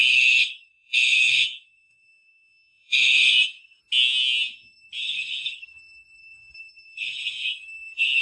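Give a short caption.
Simplex TrueAlert fire alarm horns sounding the temporal-three evacuation pattern.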